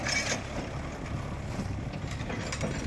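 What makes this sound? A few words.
tractor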